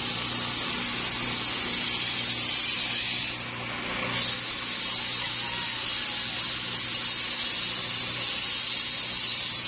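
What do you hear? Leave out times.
A small electric motor drives a homemade cue lathe, spinning a pool cue steadily with a constant hum and hiss while old glue is rubbed off the cue's handle by hand.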